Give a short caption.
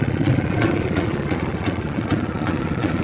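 Muravey cargo scooter-trike's small single-cylinder two-stroke engine running steadily at idle with a rapid, even firing beat.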